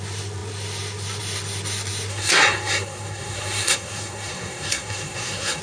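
Kitchen knife slicing a peeled carrot into thin rounds on a plastic cutting board: soft cuts, with one sharp knock of the blade on the board about two seconds in that stands out above the rest.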